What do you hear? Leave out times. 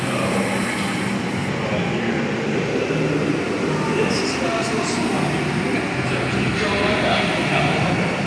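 Glassblowing studio's gas-fired glory hole and furnaces running with a steady noise, the burner flame close by as a piece is reheated.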